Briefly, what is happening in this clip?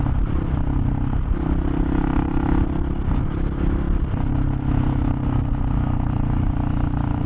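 Motorcycle engine running while riding, its note stepping up and down several times as the speed changes, over a steady low rumble.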